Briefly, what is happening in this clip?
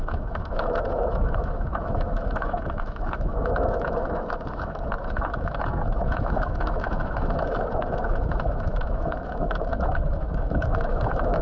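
Muffled underwater sound from a submerged camera: a steady rush of water with gurgling, and a low steady hum through the first part.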